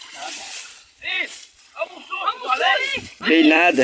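Voices calling and talking, loudest near the end. In the first second, under them, a soft hissing rustle as a cast net is hauled in by its rope through grass at the water's edge.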